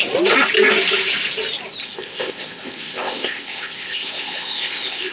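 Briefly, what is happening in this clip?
Chickens clucking, with scattered short knocks and clicks.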